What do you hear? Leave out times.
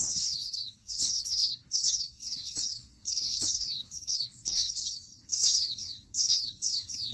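A flock of caged white-eyes (pleci) chirping together.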